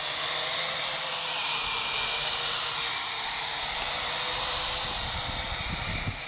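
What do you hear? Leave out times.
The electric motors and propellers of a small HM 1315 FPV camera quadcopter drone whine steadily in flight, the pitch wavering slightly as it manoeuvres.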